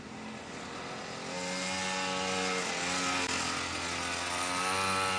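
A vehicle engine running steadily, fading in at first, its pitch drifting slightly up and down.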